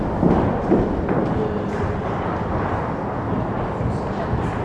docks de jolliette marseille
enregistré sur nagra ares bb lors du tournage vieilles canaille